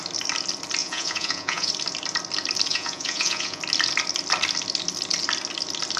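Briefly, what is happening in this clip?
Whole spices (bay leaf, cardamom, cloves, dried red chilli, cinnamon, peppercorns, cumin) sizzling and crackling in hot oil in a steel pan as they are stirred with a spoon, a steady frying hiss dotted with many small pops.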